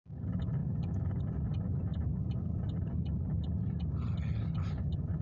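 Steady low rumble of a car driving, heard from inside the cabin, with a light regular ticking about three times a second.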